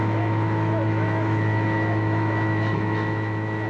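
A steady low mechanical drone with several unchanging tones over it, and faint distant voices about a second in.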